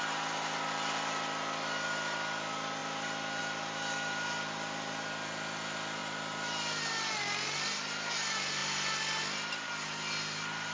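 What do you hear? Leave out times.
John Deere 316 garden tractor's twin-cylinder engine running steadily while it pulls a moldboard plow.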